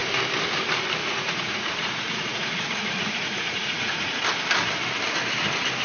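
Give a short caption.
Several battery-powered Plarail toy Shinkansen trains running on plastic track.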